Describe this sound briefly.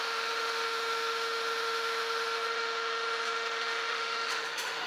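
Metal lathe taking a light finishing cut on the outside diameter of a gear blank.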